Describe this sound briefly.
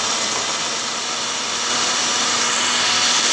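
A few short clicks and knocks as the lid is fitted to a countertop blender jug.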